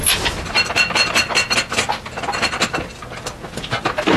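A string of light clicks and metallic clinks from tools and metal parts being handled, with a brief run of rapid ringing metal ticks about a second in.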